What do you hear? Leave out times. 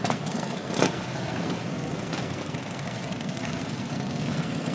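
A group of Harley-Davidson V-twin touring motorcycles idling and running.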